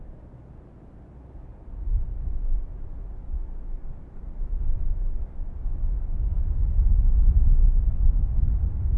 Audio recorded on the bridge outside of the Iowa Memorial Union facing south towards the river. Recorded on H5N Zoom
Johnson County, Iowa, United States